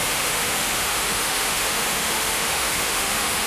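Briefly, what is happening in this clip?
Water spilling steadily over a tiered rock cascade into a pond: an even, unbroken rush of falling and splashing water.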